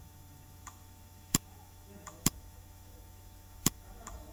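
Computer mouse clicking: three sharp clicks about a second apart, with fainter ticks between them, over a faint steady low hum.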